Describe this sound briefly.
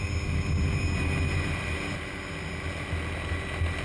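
Helicopter in flight: steady engine and rotor noise.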